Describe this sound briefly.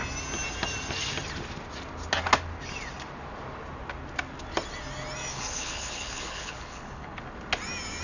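Pen-style electric precision screwdriver backing out laptop bottom-cover screws: short whirring runs whose pitch rises as each screw frees, with sharp clicks in between.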